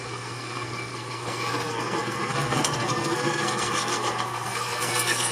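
Old drill press motor running with a steady hum while its bit is fed into a metal bracket. The cutting grows louder about one and a half seconds in, with a rapid fine chatter, and a short sharp sound comes near the end.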